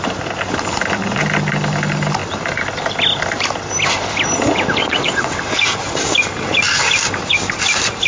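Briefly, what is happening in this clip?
Small birds chirping and whistling in short high calls.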